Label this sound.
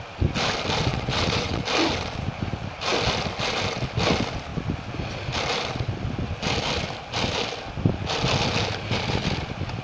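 sewing machine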